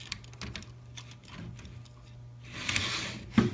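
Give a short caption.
HO scale model train running with a steady motor hum and light, rapid clicking of its wheels over the track.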